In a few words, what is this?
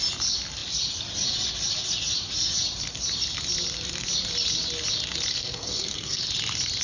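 birds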